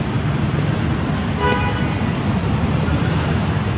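Steady low outdoor rumble with one short, flat-pitched toot about one and a half seconds in.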